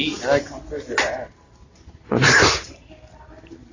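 Mostly speech: brief remarks and a loud, breathy exclamation about two and a half seconds in, with a short squeak about a second in.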